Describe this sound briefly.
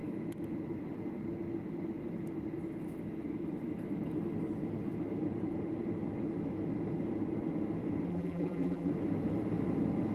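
Cabin noise inside a Boeing 737-800 taxiing.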